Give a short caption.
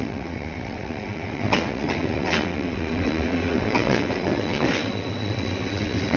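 A Pakistan Railways HGMU-30 diesel locomotive running light past on the track.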